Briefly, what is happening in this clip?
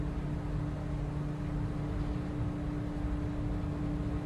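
A boat's outboard motor running at a steady speed, a constant engine tone over a low rumble.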